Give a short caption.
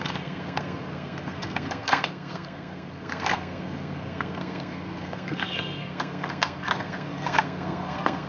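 Plastic packaging crinkling and rustling in the hands, with scattered sharp clicks and crackles, as a small earphone box and its plastic wrappers are opened. A steady low hum runs underneath.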